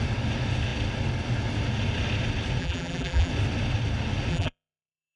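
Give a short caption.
Suzuki GN 125's single-cylinder engine running flat out near its top speed.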